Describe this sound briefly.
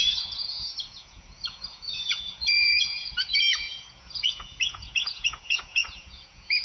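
Bald eagles calling at the nest.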